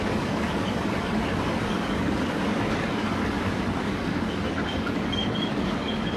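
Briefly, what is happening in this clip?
Model train running on the layout: a steady whir of its electric motor and wheels on the rails.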